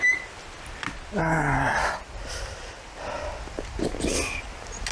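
Two short high beeps at the start, then a man's short sigh, among rustling and clicks of camera and microphone gear being handled and packed away.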